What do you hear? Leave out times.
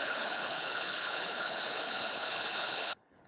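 F-35I's F135 turbofan jet engine running steadily, a loud rushing hiss with a high-pitched whine.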